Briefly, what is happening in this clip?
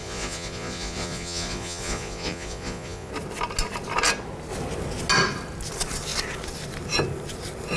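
Scattered metal clinks and knocks from a wrench and the steel brake caliper bracket as the bracket is unbolted and worked off the brake rotor. There are a few scattered strikes.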